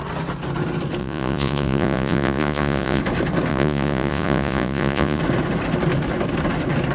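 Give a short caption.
Car engine idling steadily, heard from inside the car, with a steady hiss of heavy rain over it.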